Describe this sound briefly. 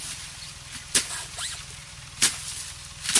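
Sugarcane being cut by hand.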